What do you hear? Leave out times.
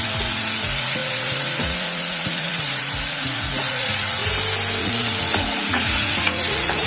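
Chicken pieces and onion-tomato masala sizzling in oil in a nonstick wok while a spatula stirs and scrapes through them.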